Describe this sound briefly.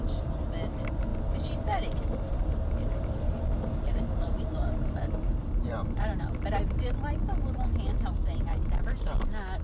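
Low, steady road and engine rumble inside a moving car's cabin.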